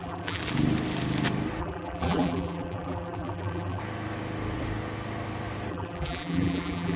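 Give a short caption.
Arc welder tack-welding steel brackets onto a steel-pipe fence panel.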